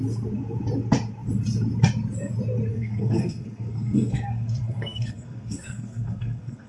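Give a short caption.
Indian Railways passenger trains running on adjacent tracks.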